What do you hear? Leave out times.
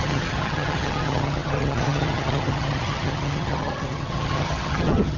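Wind rumbling on the microphone of a handheld camera, with faint voices in the background.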